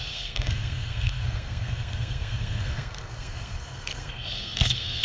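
Wind rushing over the camera microphone during a parachute canopy flight: a steady low rumble with hiss and a few brief knocks. Near the end a pitched tone starts, rising in a glide.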